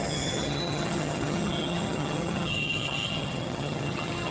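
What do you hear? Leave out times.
Busy street traffic: vehicle engines running with several short horn toots.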